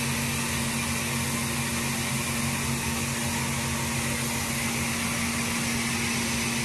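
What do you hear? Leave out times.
Mini rice mill plant machinery running, with paddy moving inside a grain cleaning or separating machine: a steady mechanical hum carrying one constant low tone over an even hiss.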